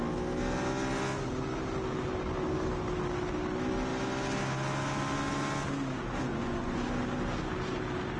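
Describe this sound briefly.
Onboard sound of a 1971 Mallock Mk11B's four-cylinder engine launching off the line and revving hard up through the gears.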